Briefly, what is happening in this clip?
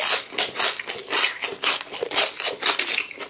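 Close-miked chewing and biting of crispy fried chicken: a dense crackle of crunches from the fried crust, coming in louder clusters several times as fresh bites are taken.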